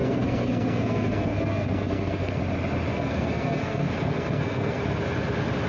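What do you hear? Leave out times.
A car driven hard through an autocross cone course, its engine and tyres heard from the side of the course.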